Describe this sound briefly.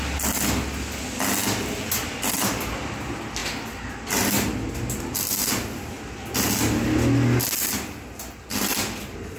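Arc welder laying short tack welds on a steel drum.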